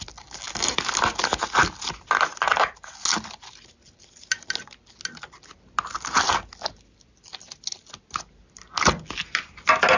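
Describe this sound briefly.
Glossy slime being stretched and pulled apart by hand.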